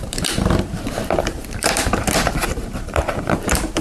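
Fingers picking and scraping at the flap closure of a cardboard box: irregular short clicks and scratches of fingernails and card.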